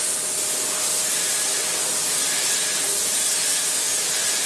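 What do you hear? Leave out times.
Steady high hiss of industrial painting robots spraying paint onto a car body in a paint booth.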